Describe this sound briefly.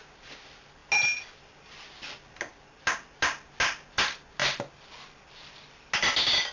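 Steel hand tools knocking and clanking on a Bitzer semi-hermetic compressor's cast-iron housing and terminal plate. Two loud ringing clanks come first.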